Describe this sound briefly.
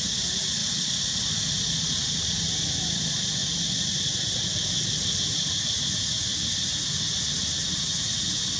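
Steady, high-pitched chorus of insects, unbroken and even, over a low steady hum.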